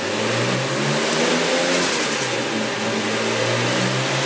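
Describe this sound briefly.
Toyota Supra's sequential twin-turbo straight-six being revved up and down over and over while it is tuned.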